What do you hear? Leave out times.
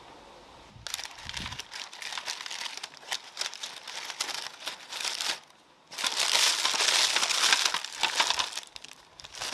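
Baking parchment paper crinkling and rustling as a paper-wrapped bundle is untied and pulled open by hand, in loud stretches broken by short pauses.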